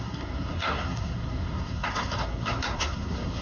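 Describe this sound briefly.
A handful of short, sharp metallic clicks and taps with a brief ring.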